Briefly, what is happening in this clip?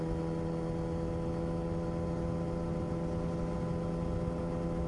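Kawasaki ZX-6R's inline-four engine running at a fairly steady pitch over a low rumble.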